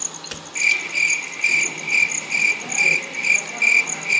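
Cricket chirping in a steady, regular run of short high chirps, about two or three a second, beginning about a second in.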